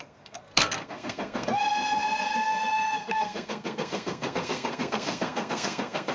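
A metal cabinet door shuts with a sharp bang. Then a BR Standard Class 4MT 2-6-4 tank steam locomotive sounds its whistle in one steady blast of about two seconds and passes working hard, its exhaust beating in quick, even chuffs.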